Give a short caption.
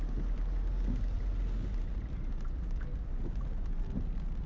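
Car cabin sound while driving on an expressway in heavy monsoon rain.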